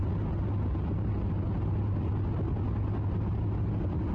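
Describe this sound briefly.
Steady low road rumble of a car driving at highway speed, tyre and engine noise heard from the moving car, with a faint steady hum underneath.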